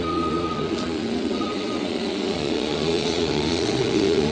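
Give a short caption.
ASV RT-30 compact track loader's diesel engine running steadily while it grades dirt.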